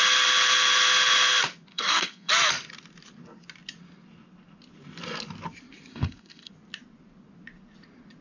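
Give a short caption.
Cordless drill with a small 5/64-inch bit drilling out the base rivet of a Hot Wheels die-cast car to take it apart.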